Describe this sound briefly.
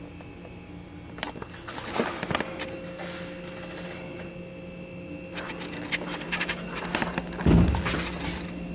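Steady hum of a small room.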